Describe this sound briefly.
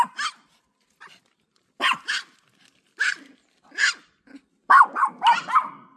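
Small toy poodles barking, short sharp barks repeated irregularly, at times two or three in quick succession. This is alert barking at a strange dog on the other side of the fence.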